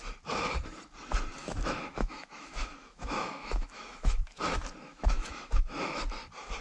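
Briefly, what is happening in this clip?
A runner panting hard.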